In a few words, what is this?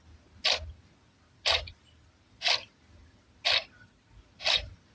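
clock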